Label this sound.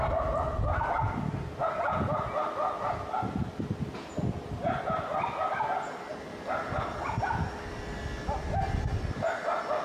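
dog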